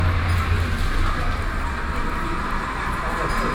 Dialogue among high school students, Traffic Sound, Mobile voice, Binaural recordings, Zoom H4n+ Soundman OKM II